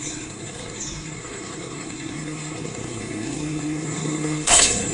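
A motor vehicle's engine hums steadily and grows gradually louder as it draws nearer. Nearly four and a half seconds in comes a single sharp crack, a hunting shot.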